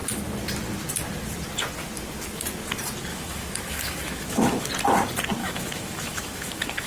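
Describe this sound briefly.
Kittens eating: an irregular run of small wet clicks and smacks from a kitten suckling at a feeding bottle and others chewing food.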